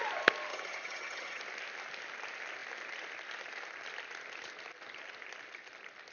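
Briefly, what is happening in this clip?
Audience applause and cheering answering a call to make some noise.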